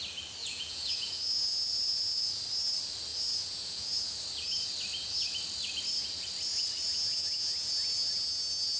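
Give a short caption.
Outdoor woodland ambience.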